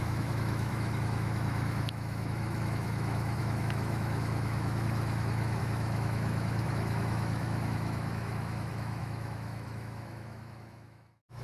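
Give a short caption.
Light aircraft's piston engine running, heard from inside the cabin as a steady drone.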